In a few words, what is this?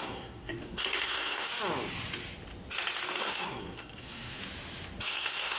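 impact wrench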